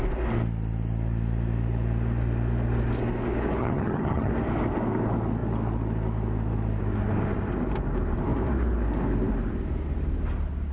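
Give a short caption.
Audi A4 3.0's V6 on its stock exhaust, heard right at the driver-side tailpipe while driving: a steady low exhaust drone at nearly constant revs.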